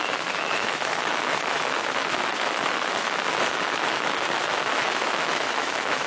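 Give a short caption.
Steady rain heard from inside a hunting blind.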